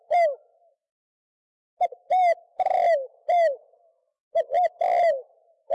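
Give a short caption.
Spotted dove cooing loudly: short rounded coos repeated in quick groups.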